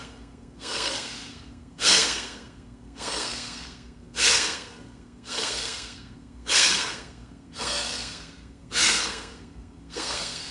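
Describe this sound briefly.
A woman's rhythmic, forceful chest breathing in a pranayama exercise.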